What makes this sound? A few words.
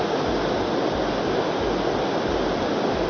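floodwater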